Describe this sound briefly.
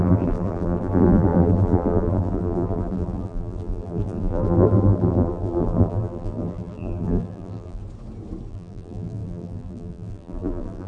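Thunder.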